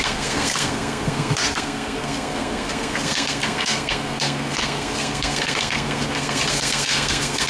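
Paper being handled: irregular crinkles and rustles of sheets, over a steady low hum.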